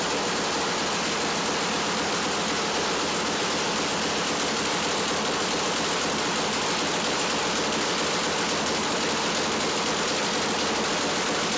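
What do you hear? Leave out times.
Nitro-fuel Harley V-twin engine of a Top Fuel drag bike running steadily, a loud, rapid machine-gun-like string of exhaust bangs.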